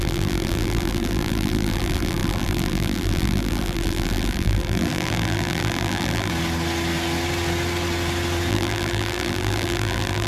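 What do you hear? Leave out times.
Boat's outboard motor running at low speed.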